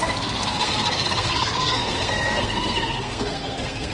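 Busy outdoor market street ambience: a steady low rumble with indistinct voices and faint wavering tones in the background.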